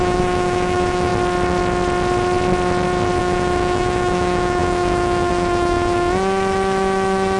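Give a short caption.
FPV model aircraft's motor and propeller running as a steady whine over a steady hiss.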